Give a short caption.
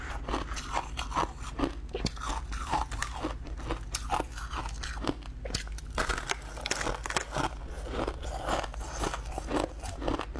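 Compacted crushed ice bitten and chewed: dense, irregular crunching and crackling of ice between the teeth, bite after bite.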